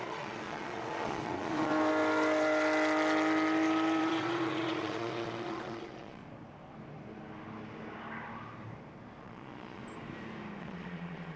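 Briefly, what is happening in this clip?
Race car engines running at full throttle on a circuit.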